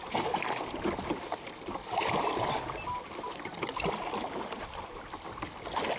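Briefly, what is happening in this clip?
Kayak paddling: a double-bladed paddle dipping and pulling through calm water, with splashing and dripping and now and then a sharp knock.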